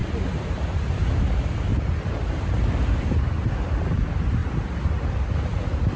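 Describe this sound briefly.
Steady roar of a waterfall, with wind buffeting the microphone.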